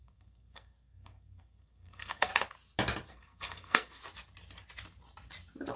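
Scissors snipping into a small cardboard product box, with faint clicks at first. About one and a half seconds in it gives way to a run of sharp crackles as the box is torn open and its paper packaging handled.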